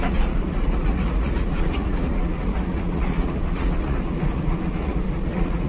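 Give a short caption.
Executive coach driving at road speed, heard from inside the cabin near the front: a steady mix of engine, tyre and road noise with frequent light rattles and clicks.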